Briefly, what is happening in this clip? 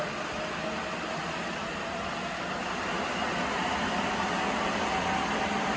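Rubber-tyred Sapporo subway 8000-series train running in a tunnel, heard from inside the car.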